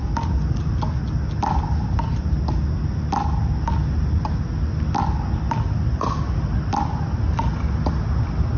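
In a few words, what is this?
chipmunk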